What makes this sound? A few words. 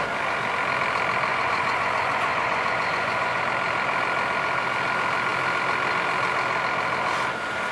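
dump truck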